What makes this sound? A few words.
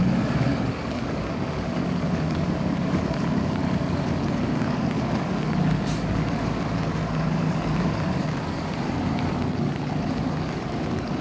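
truck engine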